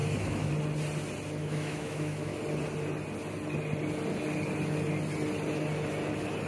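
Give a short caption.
Yamaha jet boat running with a steady, unchanging engine drone over an even rushing noise.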